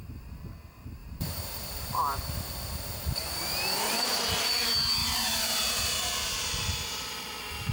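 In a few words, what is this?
drone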